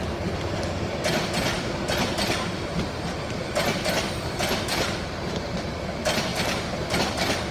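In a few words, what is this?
train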